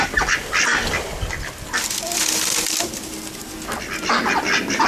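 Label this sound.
duck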